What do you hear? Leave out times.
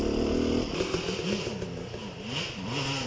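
Enduro dirt bike engine revving hard up and down as it works up a rooty forest hill.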